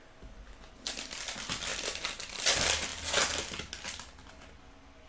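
Trading-card pack wrapper torn open and crinkled by hand, a crackling rustle that starts about a second in and stops after about three seconds.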